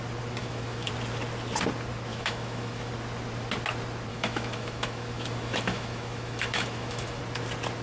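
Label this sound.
laptop case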